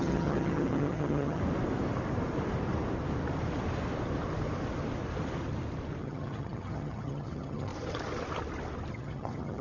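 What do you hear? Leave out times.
Ocean surf.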